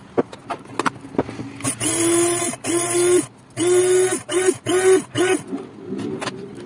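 Small electric blade grinder pulsed about six times, grinding dried rosemary: short bursts of a steady motor whine, each under a second, the later ones shorter. A few sharp handling clicks come before the first burst.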